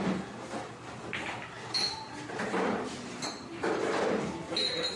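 Pool balls on a bar pool table after a shot: a string of sharp clacks and knocks as the balls strike each other and the cushions, some with a short ringing click.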